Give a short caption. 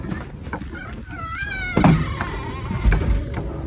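Several knocks and clatters.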